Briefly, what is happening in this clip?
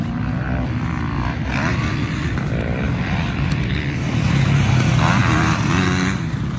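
Dirt bike engines.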